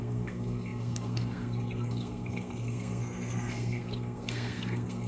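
Steady low hum with water trickling and dripping in a running aquarium.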